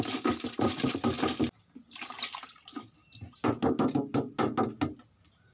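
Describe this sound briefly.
Soaked rice and its soaking water poured from a plastic tub into a bucket of liquid fertilizer mix, splashing and pattering.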